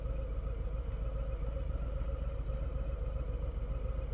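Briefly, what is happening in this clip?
A 2019 Harley-Davidson Low Rider's V-twin engine running steadily at low revs while the motorcycle rolls slowly.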